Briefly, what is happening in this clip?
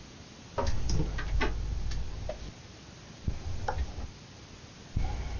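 Clicks and knocks from handling an opened MacBook Air: its aluminium bottom cover is lifted away and set down, and the laptop is shifted on the bench mat.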